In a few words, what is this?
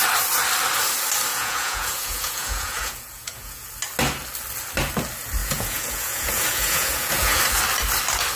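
stir-fry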